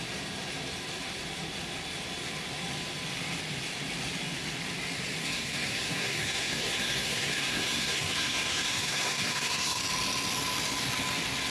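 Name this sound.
model train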